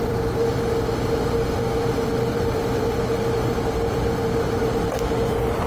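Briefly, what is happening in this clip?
DC TIG arc from an Everlast 210EXT inverter welder, started with high frequency and burning steadily with a quiet, even hum under foot-pedal control.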